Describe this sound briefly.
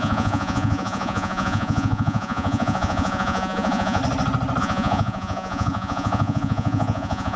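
Outrigger fishing boat's engine running steadily while the boat is underway.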